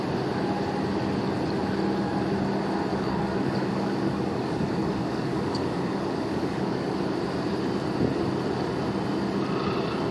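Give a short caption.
Boat engine running steadily: an even low drone with a constant hum, and some water and wind noise under it.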